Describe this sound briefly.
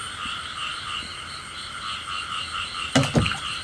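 Chorus of frogs croaking in rapid pulsing calls.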